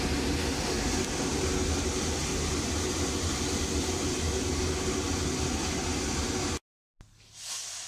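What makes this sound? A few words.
steam whistle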